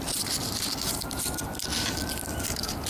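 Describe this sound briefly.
Irregular small clicks and crinkles from a 9-volt battery snap lead, wrapped in tape, and its wires being handled.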